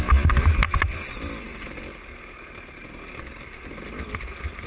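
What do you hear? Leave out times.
Dirt bike engine revving up and down over and over as it is ridden slowly over rough trail. Sharp knocks and clatter come from the bike striking rocks and logs.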